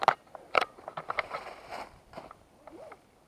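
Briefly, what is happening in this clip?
Irregular clicks, crackles and scraping knocks.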